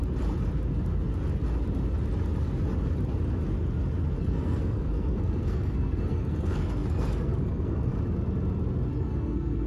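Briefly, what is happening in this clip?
Airbus A319 jet engines at takeoff thrust together with runway rumble, heard from inside the cabin over the wing: a loud, steady, low rumble through the takeoff run and liftoff.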